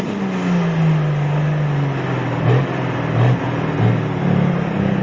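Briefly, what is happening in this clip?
Turbocharged diesel engine of a John Deere Light Limited Pro Stock pulling tractor running flat out under the load of the sled.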